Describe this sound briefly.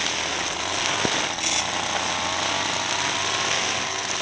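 String trimmer running, its spinning line whipping through thick grass with a rapid rattle while the motor's pitch wavers.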